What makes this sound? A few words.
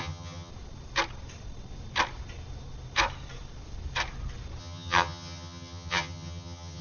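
clock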